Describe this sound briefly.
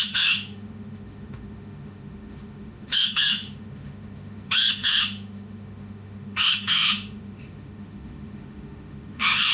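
Indian ringneck parakeet screaming.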